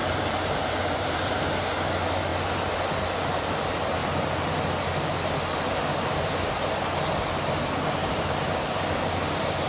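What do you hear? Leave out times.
Water-well drilling rig in a blowout: the rig's engine holds a steady low hum under the rushing of air, mud and water blowing out of the borehole.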